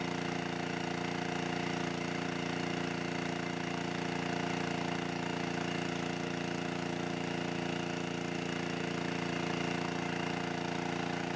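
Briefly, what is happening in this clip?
Engine of a large-capacity water pump running steadily.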